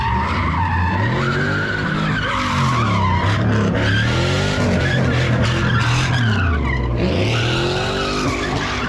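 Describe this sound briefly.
Car doing donuts: the engine revs rise and fall again and again over continuous tyre squeal.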